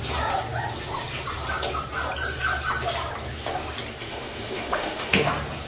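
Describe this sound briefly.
Water spraying from a handheld shower head onto a wet puppy and splashing into a plastic basin.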